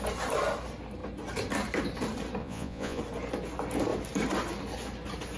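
Cardboard box being handled and its top flaps pulled open: light rustling with scattered soft knocks, a few sharper ones about one and a half seconds in, four seconds in and near the end.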